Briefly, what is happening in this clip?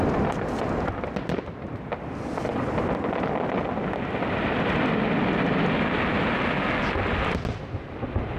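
Aerial firework shells of a professional display bursting.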